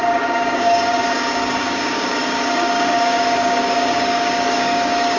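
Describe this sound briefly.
DIY CNC lathe with a live-tooling spindle running a test cut.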